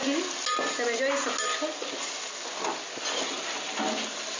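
Steel spoon stirring sliced vegetables in an aluminium pot, clicking and scraping against the pot, with the vegetables sizzling as they fry.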